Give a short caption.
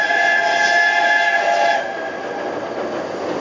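Steam whistle of the JNR Class 8620 steam locomotive 58654 blowing two long blasts.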